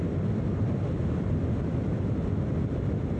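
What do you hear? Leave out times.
Steady wind rush buffeting the microphone of a motorcycle moving at road speed, mixed with the bike's engine and tyre noise.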